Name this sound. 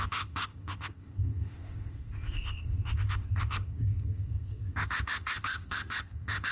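woodpecker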